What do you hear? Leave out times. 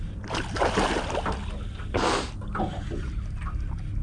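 Hooked redfish thrashing and splashing at the surface beside a boat, in irregular bursts of splashing over a steady low rumble.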